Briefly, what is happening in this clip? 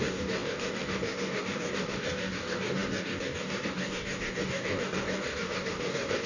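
Spirit box sweeping through radio stations.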